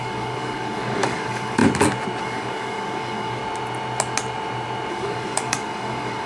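Three pairs of short, light clicks, each pair about a fifth of a second apart, over a faint steady electrical hum.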